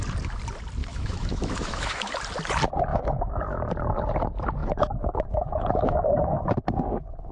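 Lake water sloshing at the shoreline with wind on the microphone as a bass is let go by hand; about two and a half seconds in, the action camera goes under the surface and the sound turns suddenly muffled, with underwater bubbling and many small ticks and knocks.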